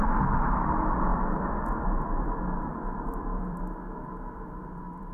Kaliekiai, Lithuania, traffic (electromagnetic layer)
highway traffic recorded with geophone and electromagnetic antenna
Utenos apskritis, Lietuva